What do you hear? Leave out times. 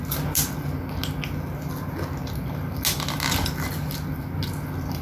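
Close-up eating sounds of a child chewing and crunching French fries dipped in sauce, with many scattered sharp clicks and crackles. A steady low hum runs underneath.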